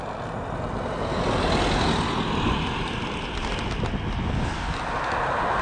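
Wind rush and road noise while riding a Zero 10X electric scooter, growing louder over the first two seconds and then holding steady.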